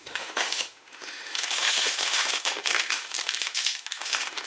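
Foil trading-card pack (Panini Prizm) crinkling as it is handled, quiet scattered rustles at first, then dense, loud crackling from about one and a half seconds in.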